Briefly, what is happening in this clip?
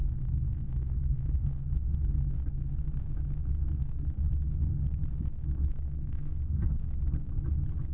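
Car driving along a sandy dirt track: a steady low engine and road rumble picked up by a camera mounted on the front of the car.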